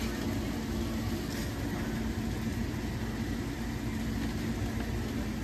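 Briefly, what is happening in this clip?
Steady low mechanical hum of a machine running.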